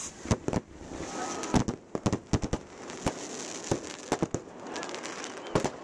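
Fireworks going off at close range: a rapid, irregular run of sharp bangs and cracks with crackling between them.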